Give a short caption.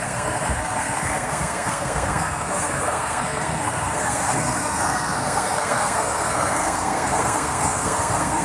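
Waterfall cascades: white water pouring over rock ledges and churning in the pools below, a steady unbroken rush.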